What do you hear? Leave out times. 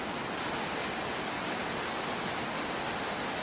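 Small waterfall pouring into a brook's pool.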